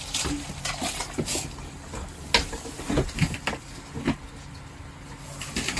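Hot soup pouring from a steel wok into a stainless steel basin, with scattered short metallic clinks as the pan and utensils knock together.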